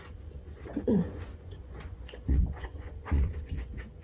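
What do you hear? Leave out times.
Close crunching bites and chewing of a battered, deep-fried green bean fritter.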